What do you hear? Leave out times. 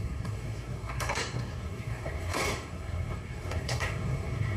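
Metal speaker-cabinet rigging brackets and fittings clanking and clicking as they are handled and fitted together: irregular sharp metal knocks, a few of them louder, over a steady low rumble.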